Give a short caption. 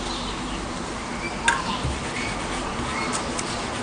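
Fingertips and a paintbrush rubbing over a wet matte medium transfer, scrubbing the softened paper fibres off the image. There are a couple of sharp clicks and faint short squeaks over a steady low hum.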